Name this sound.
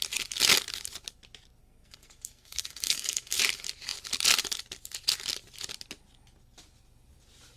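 card pack wrapper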